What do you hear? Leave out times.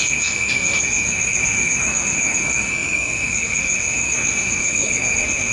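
Crickets trilling continuously at two steady high pitches, over a faint low rumble.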